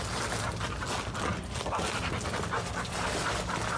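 A dog panting in a quick run of short breaths.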